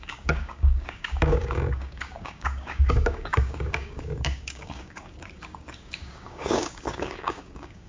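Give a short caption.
Close-up chewing and slurping of bakso, Indonesian meatball soup, with irregular clicks of a spoon and chopsticks against the bowl.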